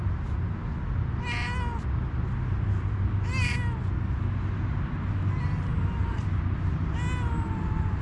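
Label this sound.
cat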